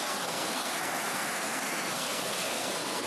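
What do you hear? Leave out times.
Small woodland waterfall: water pouring over rock ledges in a loud, steady rush close by.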